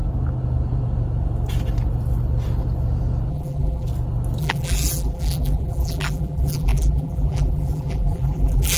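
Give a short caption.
Eating sounds: a forkful of chicken topped with coleslaw is chewed, with scattered light clicks of a black plastic fork and knife against plastic takeout containers.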